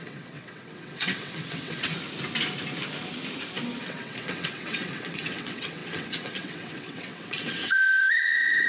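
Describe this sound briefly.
Narrow-gauge steam locomotive running with its train, a steady low rumble with scattered clicks.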